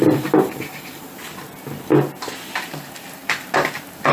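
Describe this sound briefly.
Short knocks and clinks of a glass olive-oil bottle and its cap being handled and set down, and of a stainless steel dish as raw venison fillets are moved around in it.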